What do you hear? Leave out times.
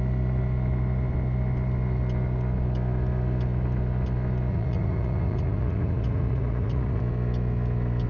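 Kymco Agility 50 scooter's 50cc engine running under way.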